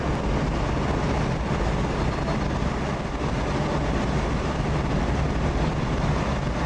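Steady road and engine noise inside the cabin of a car driving at highway speed, starting abruptly.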